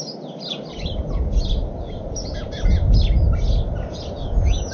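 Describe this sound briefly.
Many small garden birds chirping and calling in quick, overlapping high notes.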